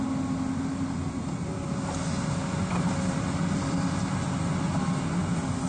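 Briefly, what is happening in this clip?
Hyundai 220-class crawler excavator running steadily under load as it digs, its diesel engine and hydraulics holding a constant hum with a whine that comes and goes.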